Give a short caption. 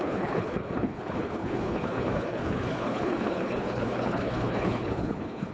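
Alstom Citadis light-rail tram passing close by: a loud, steady running noise of the tram on its rails.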